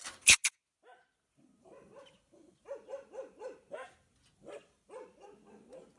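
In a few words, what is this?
polecat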